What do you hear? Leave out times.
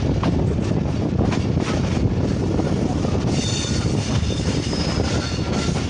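Moving passenger train heard through an open carriage window: a steady rumble of steel wheels on the rails with scattered clicks.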